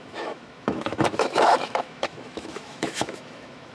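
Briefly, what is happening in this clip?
Handling noise on a tabletop close to the microphone.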